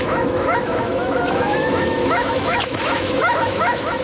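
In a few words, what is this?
dogs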